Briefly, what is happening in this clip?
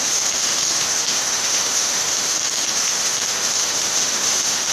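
Steady rain falling.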